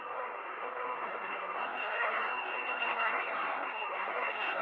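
Small battery-powered DC motor spinning a cardboard toy helicopter's propeller: a steady whir with a thin high whine on top, building up over the first second.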